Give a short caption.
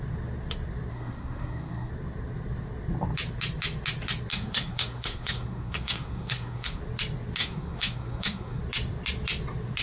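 A paintbrush being tapped to flick spatters of watercolour paint onto the paper.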